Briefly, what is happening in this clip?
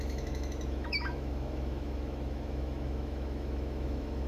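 Caged lovebirds giving short, high chirps and squeaks now and then.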